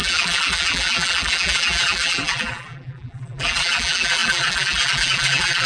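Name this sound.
engine starter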